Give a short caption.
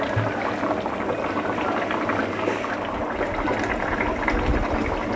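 Mustard gravy with hilsa fish bubbling at a steady boil in a nonstick pan, a dense crackle of small popping bubbles, with a silicone spatula sloshing through the liquid.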